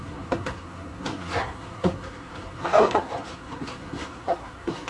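Cardboard and duct tape being handled: hands press small strips of duct tape onto a cardboard box, with scattered light knocks and taps. There is a louder rustle about three seconds in.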